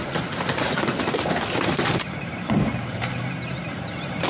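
Car door and wheeled suitcase being handled as a passenger gets out: a run of clicks and knocks, then one sharp thump, the car door shutting, about two and a half seconds in. A car engine idles low underneath.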